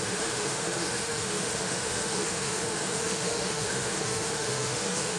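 Steady background noise: an even hiss with a faint low hum, unchanging throughout.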